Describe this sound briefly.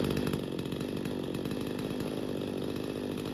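Two-stroke chainsaw engine idling steadily at about 3,000 RPM while its low-speed jet screw is turned during carburettor tuning, searching for the setting where the engine starts to die.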